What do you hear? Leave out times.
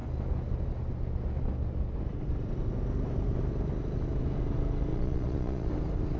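Royal Enfield Interceptor 650's parallel-twin engine running at road speed, mixed with wind rush and tyre noise on a helmet or bike-mounted microphone.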